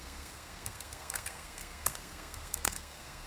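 Computer keyboard keystrokes: a few irregular clicks as code is typed, over a low steady hum.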